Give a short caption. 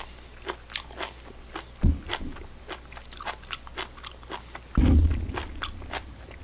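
Close-miked chewing of Korean beef omasum (cheonyeop): a steady, irregular scatter of short clicks from the mouth. A few louder low thumps break in.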